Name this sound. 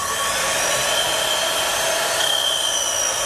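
circular saw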